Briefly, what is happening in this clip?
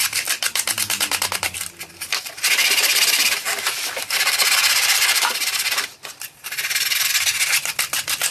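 Hand sanding a small workpiece with a folded sheet of sandpaper.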